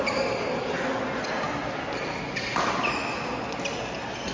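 Badminton rackets hitting a shuttlecock in a doubles rally: two sharp hits about three seconds apart, the second one the loudest, with short shoe squeaks on the court floor in a large hall.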